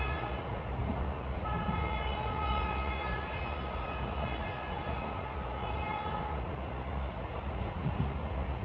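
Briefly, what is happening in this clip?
Train coaches running along the track, a steady rumble with a few heavier thumps.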